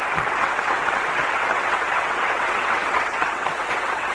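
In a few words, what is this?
applause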